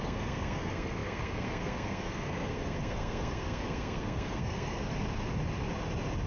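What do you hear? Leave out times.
A waterfall in spate after days of continuous rain: muddy floodwater pouring over a rock cliff with a steady rush of falling water.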